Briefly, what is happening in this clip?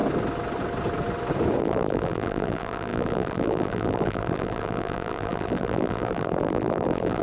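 Wind and wildfire rushing in gusts that swell and fade.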